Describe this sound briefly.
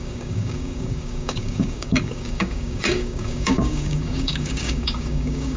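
Knife and fork cutting a baked pork chop on a plate.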